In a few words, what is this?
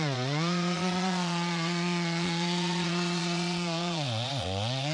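chainsaw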